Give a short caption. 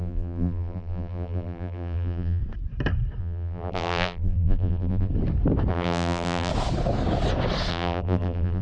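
Wind buffeting a body-mounted camera microphone during a snowboard run, with the snowboard scraping over rough snow.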